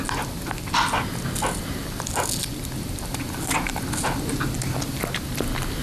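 Tabby cat chewing a raw chicken neck: irregular sharp clicks of teeth on meat and bone, a few each second. Her teeth are weak, so she chews lightly and tries to swallow pieces whole.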